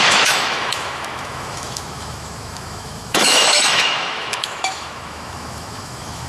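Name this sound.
pistol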